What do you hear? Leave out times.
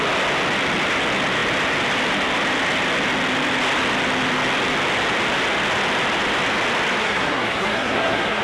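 Loud, steady machinery din of a steel section rolling mill running, with roll stands and roller tables carrying a red-hot bar. A faint hum comes and goes under the noise.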